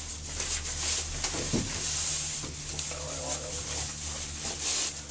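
Ride inside a moving gondola cabin: a steady low hum with a hiss over it, and one sharp thump about one and a half seconds in.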